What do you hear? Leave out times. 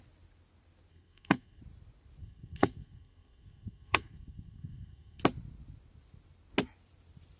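Axe chopping into a felled tree trunk.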